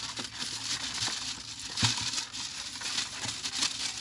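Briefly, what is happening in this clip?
Dry straw rustling and a plastic bag crinkling as hands work in wet mud.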